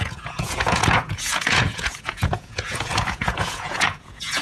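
Pages of a thick textbook being flipped through quickly: an irregular run of papery swishes and flaps.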